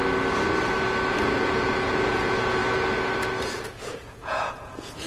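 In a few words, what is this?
boiling broth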